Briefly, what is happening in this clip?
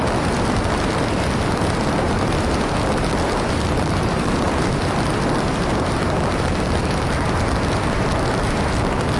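Dirt bike riding on a sand track.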